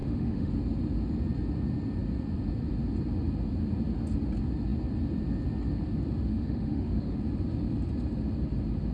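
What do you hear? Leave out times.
Steady low roar inside the passenger cabin of an AirAsia Airbus A320-214 in flight: air rushing past the fuselage and the CFM56 engines running, with no change through the stretch.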